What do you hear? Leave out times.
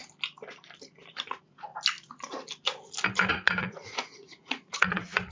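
Close-miked wet chewing and mouth smacks of a person eating braised beef short rib adobo.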